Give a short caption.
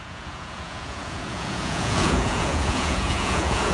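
London Northwestern Railway Class 350 electric multiple unit running along the platform.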